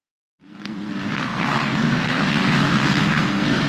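A pack of off-road motorcycle engines running together in a steady drone. It cuts in suddenly about half a second in.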